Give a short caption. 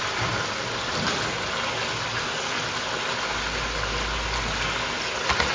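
Breaded steaks frying in hot oil in a pan, a steady sizzle.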